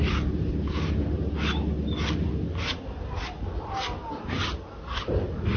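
A grooming brush dragged through a long-coated German Shepherd's fur in repeated scratchy strokes, about two a second.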